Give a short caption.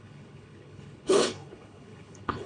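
Close-up eating noises.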